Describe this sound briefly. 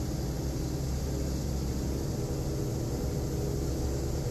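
The four Wright R-3350 radial engines of the B-29 Superfortress 'Doc' droning at climb power, heard inside the cabin.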